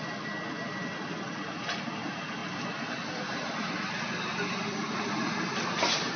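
Steady outdoor background hiss and rumble, with a short scratchy rustle about five and a half seconds in.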